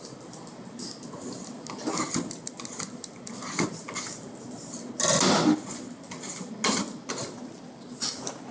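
Kitchen handling noise on a stainless steel work bench: scattered light clicks and knocks, with one louder, brief clatter about five seconds in.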